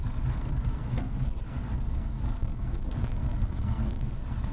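Steady low rumble of a vehicle driving along a street: road and wind noise picked up by a drive recorder's microphone.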